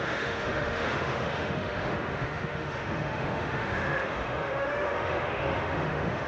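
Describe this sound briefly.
Twin-engine F/A-18 Hornet fighters taxiing, their General Electric F404 turbofans running steadily at taxi power. The engine noise holds an even loudness with no surge in power.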